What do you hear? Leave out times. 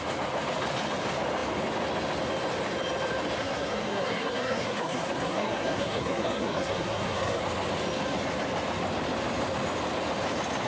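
Freight train cars rolling past at track side: a steady loud rumble and clickety-clack of steel wheels on the rails, with thin high ringing tones running through it.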